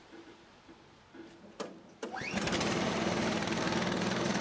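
The band saw mill's small gasoline engine is pull-started and catches on a single pull. After a knock, the recoil starter whirs up about two seconds in, and then the engine runs steadily. It is the first run of the brand-new engine, now that topping up the oil stops the low-oil sensor from tripping.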